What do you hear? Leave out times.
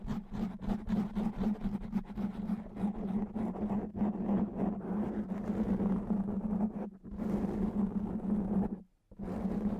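Fingernails scratching fast and hard on a foam microphone windscreen: a dense, rapid run of strokes over a deep rumble from the rubbed foam.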